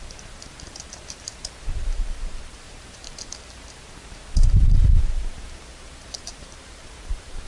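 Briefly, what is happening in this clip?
Typing on a computer keyboard in short runs of key clicks, with pauses between.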